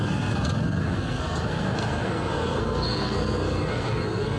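Road traffic noise: motorcycles and cars running past, a steady low rumble with a faint engine hum in the middle.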